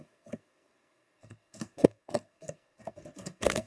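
Computer keyboard keys clicking as words are typed, in irregular runs of keystrokes with a pause of about a second shortly after the start.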